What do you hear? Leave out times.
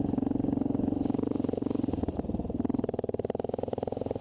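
2009 Honda CRF230L dual-sport motorcycle's single-cylinder four-stroke engine running under way.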